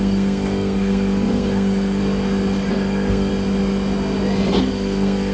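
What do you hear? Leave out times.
A steady low electrical-sounding hum with a few overtones. Over it come a few faint knocks of a stone pestle in a stone mortar.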